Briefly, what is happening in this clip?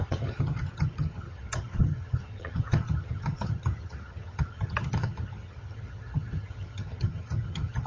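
Typing on a computer keyboard: irregular runs of quick keystrokes with dull knocks, broken by short pauses.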